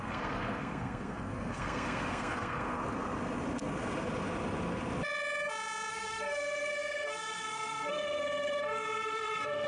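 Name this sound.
siren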